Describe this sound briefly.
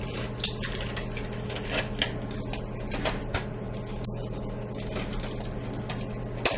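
Stiff plastic clamshell tray of coin-cell batteries being flexed and pried open by hand: irregular sharp plastic clicks and crackles.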